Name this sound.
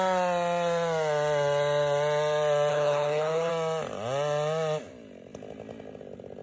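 chainsaw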